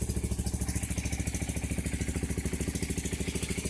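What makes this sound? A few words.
motorcycle engine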